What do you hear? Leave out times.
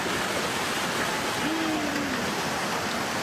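Steady rushing noise of a debris-laden mudflow of floodwater surging through the streets.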